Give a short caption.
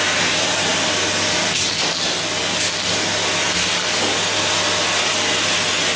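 Electrolux canister vacuum cleaner running steadily, a constant motor whine under a rushing hiss of suction. The hiss brightens and wavers as the hose nozzle is worked along the wooden floor, with a few short knocks.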